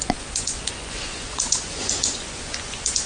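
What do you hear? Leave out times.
Computer mouse buttons clicking faintly.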